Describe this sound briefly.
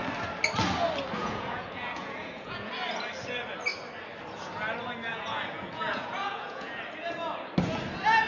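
Dodgeball play in a large, echoing gym: rubber dodgeballs thrown, smacking and bouncing on the hardwood floor, with players shouting and calling out.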